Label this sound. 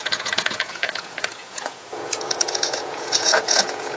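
wrench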